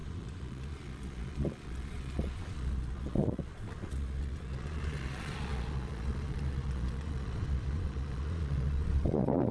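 Steady low road and engine rumble heard from inside a moving car's cabin, with a few short thumps, the loudest about three seconds in, and a brief rush of passing traffic around five seconds in.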